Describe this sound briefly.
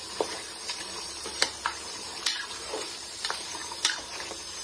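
Spatula stirring pork and soaked dried red chillies in a steaming aluminium pot, with sharp scrapes and knocks against the pot over a steady sizzle.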